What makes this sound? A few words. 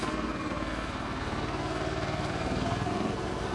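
engine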